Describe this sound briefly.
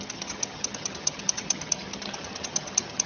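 A stirring stick clicking against the inside of a small glass beaker as clear epoxy is stirred to mix in pigment powder.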